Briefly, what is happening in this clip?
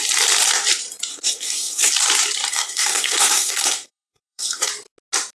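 A plastic potato chip bag crinkling and rustling loudly as a hand rummages inside it for chips.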